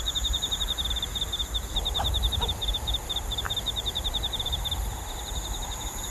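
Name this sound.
cricket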